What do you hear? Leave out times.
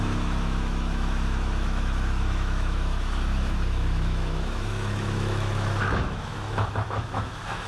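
A machine motor running with a loud, steady low hum.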